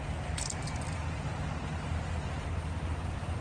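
Steady low vehicle rumble with a light rustle about half a second in.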